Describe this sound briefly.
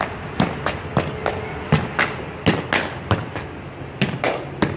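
Football being juggled with the feet.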